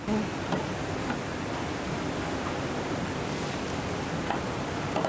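Steady rush of a mountain stream, stepping up louder about half a second in, with a few light knocks.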